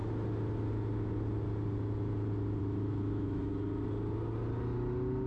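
Steady drone of a light aircraft's Rotax engine and propeller in flight, its pitch creeping up slightly near the end.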